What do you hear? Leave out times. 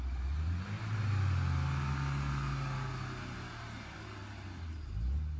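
Mahindra CJ3B jeep's engine revving up and down over and over.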